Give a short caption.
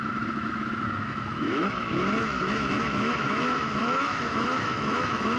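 Yamaha snowmobile engine running steadily under a rider.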